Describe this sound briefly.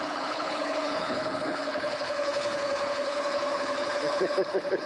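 Electric bike motor whining at a steady pitch that drifts slightly up and down with speed, over a rushing noise of wind and tyres on pavement.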